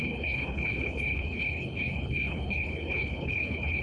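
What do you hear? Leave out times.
A cricket chirping in rapid, evenly spaced pulses on one high pitch, over faint low background noise.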